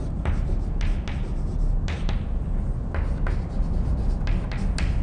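Chalk writing on a blackboard: about a dozen sharp taps and clicks of the chalk striking the slate as a word is written, irregularly spaced.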